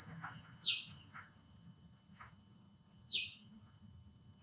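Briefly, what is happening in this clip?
A steady, high-pitched insect drone, most likely crickets or cicadas.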